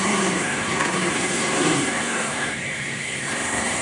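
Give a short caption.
Skew chisel cutting a spinning wooden walking-stick blank on a wood lathe, over the lathe's steady motor hum.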